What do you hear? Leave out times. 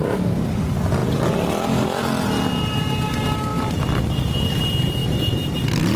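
A procession of motorcycles, mostly Harley-Davidson V-twins, riding past at low speed, many engines running together.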